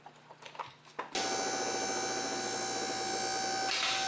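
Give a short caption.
A few faint clicks and knocks.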